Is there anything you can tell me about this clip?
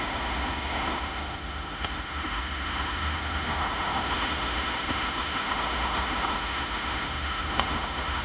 Recording of me pressing the play button on a Casio AS-51R Cassette Player to record the whirring of the motors inside as it plays a cassette, then stopping it with the stop button.
Recorded With a Samsung Galaxy S21, edited with Audacity 2.4.2.